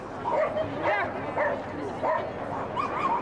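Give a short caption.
A collie barking over and over in short barks while running an agility course, over background voices.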